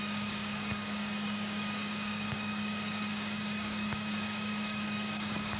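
1964 Cessna 172E's Continental O-300 six-cylinder engine running at a steady speed: an even drone with a strong constant hum and a wash of hiss.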